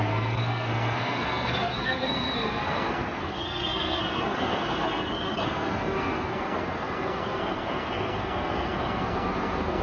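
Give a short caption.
Dense city road traffic: engines running and tyres on the road, with many short horn honks from the surrounding vehicles.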